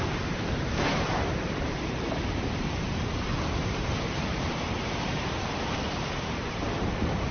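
Heavy rain pouring steadily under a low rumble of thunder, with a brief sharper burst about a second in.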